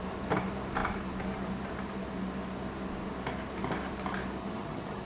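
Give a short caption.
A few short clicks and rustles as stitched cloth is drawn out from under the presser foot of a Singer M1005 electric sewing machine, over a steady low hum.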